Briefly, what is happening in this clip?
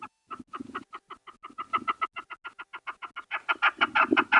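Chukar partridge calling.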